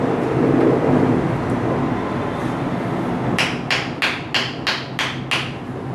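Seven sharp hand slaps in quick succession, about three a second, a massage therapist striking the sole of a raised foot with her palm, over a steady background noise.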